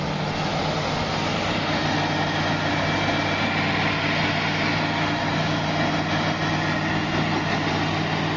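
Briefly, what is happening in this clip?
Diesel engine of a tracked dozer running steadily as it clears snow.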